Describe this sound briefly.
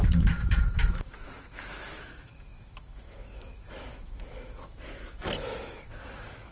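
A man breathing hard with effort as he leans over a wooden fence, with scattered clicks and knocks of handling.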